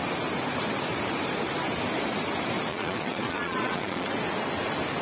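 Steady rushing of a rain-swollen, muddy mountain stream in spate, pouring fast over and between boulders.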